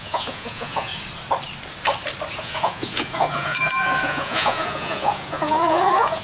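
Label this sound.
chicken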